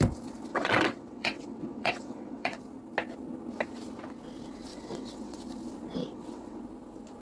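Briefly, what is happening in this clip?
Gloved hands rolling and shaping soft yeast dough on a wooden board.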